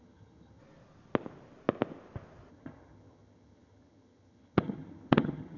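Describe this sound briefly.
Aerial fireworks bursting: about a dozen sharp bangs in scattered groups, each trailing off in an echo.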